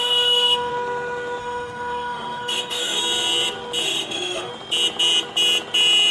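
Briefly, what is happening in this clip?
Many car horns honking together in long, overlapping held blasts as a line of cars drives past.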